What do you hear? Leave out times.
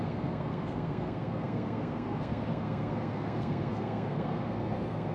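Scania P410 truck's diesel engine running steadily under way, with tyre and road noise; no gear changes or braking stand out.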